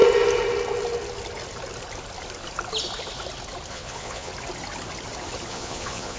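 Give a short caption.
Outdoor ambience: a steady rushing hiss, with a few short, high chirps scattered through.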